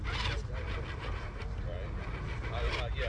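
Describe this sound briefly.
Electric motor and geared drivetrain of a small RC scale crawler truck whirring in short stop-start bursts as it is driven over rocks.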